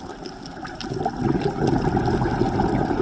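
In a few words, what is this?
air bubbles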